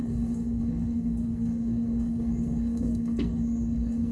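A steady low hum, with two faint clicks of metal hardware as the A-arm bolts are fitted: one near the start and one about three and a half seconds in.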